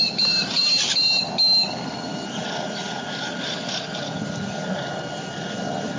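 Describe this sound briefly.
Small RC rock crawler working over a dirt and wooden track, its drive motor and gears running with a low hum and its tyres scraping and crunching on wood, concrete and soil.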